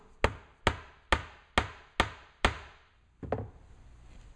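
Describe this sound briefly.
Mallet striking the top of a metal ram driven down a tube on a spindle-and-ram press: a few scattered knocks.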